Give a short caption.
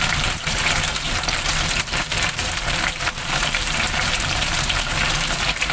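Floured chicken intestines deep-frying in hot oil: a steady sizzle with constant crackling pops, the pieces being fried for several minutes to dry out and turn crispy.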